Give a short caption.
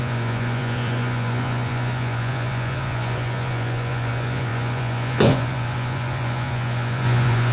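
Knee mill spindle motor running steadily with a low hum.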